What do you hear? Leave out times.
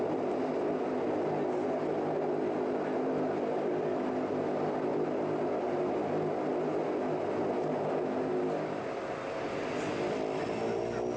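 Bombardier Dash 8-300's twin Pratt & Whitney Canada PW123 turboprops and propellers running at takeoff power during the takeoff roll, heard from inside the cabin beside the propeller as a loud, steady drone with a whine.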